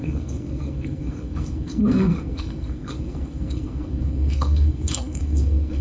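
A person chewing pieces of hash brown close to the microphone, with soft wet mouth clicks. There is a short hummed "mm" about one and a half seconds in.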